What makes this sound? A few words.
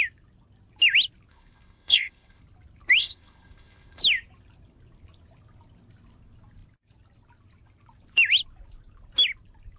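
red-cowled cardinal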